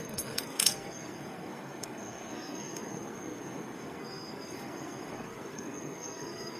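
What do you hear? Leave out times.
Metal pet collar tags jingling and clinking as a cat and a corgi play.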